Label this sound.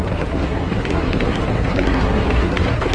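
army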